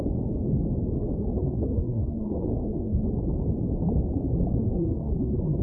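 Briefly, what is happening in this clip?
Steady low rumble of an underwater whale-sound recording.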